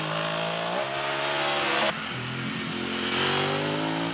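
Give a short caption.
Racing motorcycle engines at full race pace, one bike after another, with the revs rising and falling repeatedly as the riders brake into corners and accelerate out.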